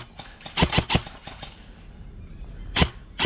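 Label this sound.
airsoft gun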